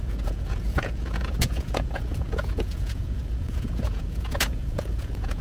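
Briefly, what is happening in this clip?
Irregular clicks, ticks and scrapes of a flathead screwdriver prying around the plastic edge tabs of a Porsche V8's air-oil separator cover, over a steady low rumble.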